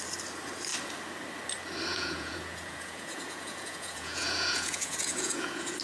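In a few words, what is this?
paintbrush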